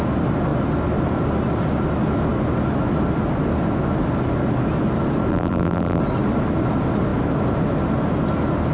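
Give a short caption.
Steady cabin noise of a Boeing 737-700 in flight, heard from a seat over the wing: a deep, even rush of its CFM56-7B jet engines and the airflow past the fuselage, with a faint steady high hum on top.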